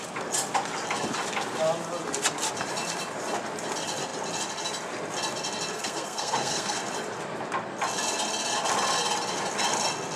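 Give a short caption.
Scattered light metallic clinks and knocks from handling a church bell's lifting straps, yoke fittings and tools, with low voices in the background.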